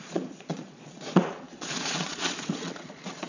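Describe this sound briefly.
Crumpled brown packing paper rustling and crinkling as hands dig through it in a cardboard box, with scattered knocks of cardboard and small boxes being handled.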